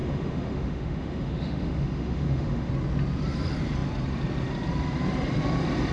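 Car driving along a road: steady low engine and tyre rumble, growing slightly louder toward the end, with faint rising tones in the second half.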